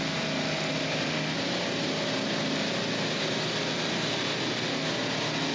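Steady machinery drone of refrigeration compressors running on a parallel rack, with a constant low hum underneath.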